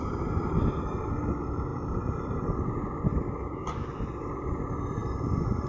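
LiuGong crawler excavator's diesel engine running steadily under load as the machine swings and digs, with a faint steady hum and a single sharp click about three and a half seconds in.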